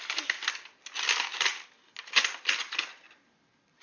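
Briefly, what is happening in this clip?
Gift-wrap paper crinkling and rustling in irregular bursts as a present is pulled open by hand.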